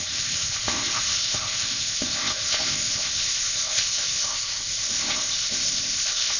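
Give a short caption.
Diced red onion, just added to hot oil, sizzling in a frying pan as a steady high hiss. Now and then a spatula stirring it gives a short scrape or tap.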